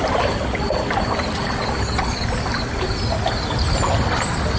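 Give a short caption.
Ambient sound of riding in a boat on a river: a steady low rumble with water and open-air noise, scattered bird chirps, and a faint steady high-pitched whine.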